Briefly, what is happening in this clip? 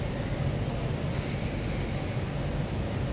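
Steady background noise of a garment factory floor: a constant low hum and rumble from machinery and ventilation, with no clear stitching rhythm.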